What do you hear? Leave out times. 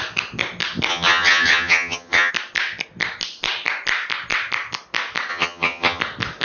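Hair cracking on a head massage.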